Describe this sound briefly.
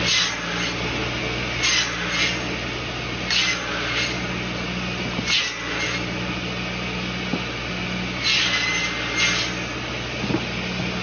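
Balfour Samurai 700 buzz saw running steadily while firewood sticks are fed through it to be cut into smoker chunks.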